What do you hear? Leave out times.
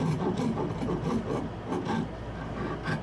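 Hand rasp filing the wooden handle of an oak strop paddle in quick back-and-forth scraping strokes.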